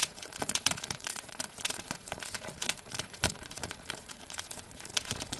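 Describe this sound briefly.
Birch firewood crackling as it burns in a wood-fired sauna stove's firebox: a steady run of irregular sharp cracks, a few louder pops among them, over a faint hiss.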